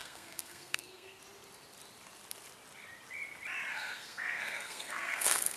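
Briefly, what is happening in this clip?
A crow cawing: three harsh caws in quick succession, a pause.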